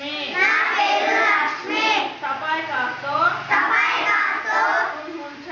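A group of children reciting Nepali phrases together in chorus, phrase after phrase with short breaks between.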